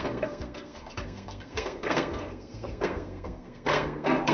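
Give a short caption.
Retaining ring being worked off a Weber gas grill's igniter module and the module drawn out from behind the metal control panel: a run of small scrapes, clicks and rattles.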